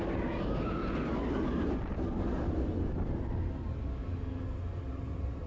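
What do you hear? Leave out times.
Nemesis Reborn inverted steel roller coaster train running past on its track.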